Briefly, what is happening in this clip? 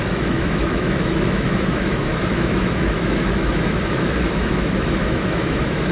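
Steady low rumble with no distinct events, unchanged throughout.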